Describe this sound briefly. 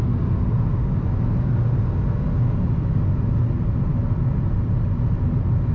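Steady low road and engine drone heard inside a car's cabin while cruising at highway speed.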